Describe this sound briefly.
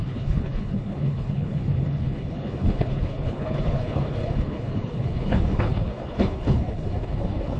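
Glacier Express train running along the track, heard from aboard.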